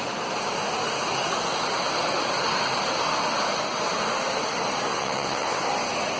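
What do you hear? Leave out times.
Steady rush of water falling and splashing down an artificial rockwork waterfall.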